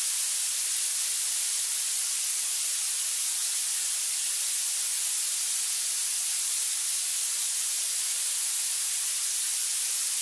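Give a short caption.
Violet (purple) noise: an even, steady hiss weighted heavily toward the highest pitches, with almost no low end.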